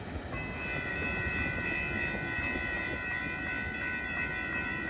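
Railroad grade-crossing warning bell ringing as the crossing gates rise after the train has cleared. The ringing starts about half a second in as a steady cluster of high tones, over a low background rumble.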